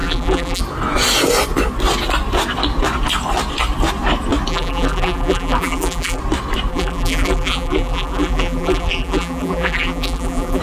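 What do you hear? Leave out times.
Close-miked eating sounds from seafood.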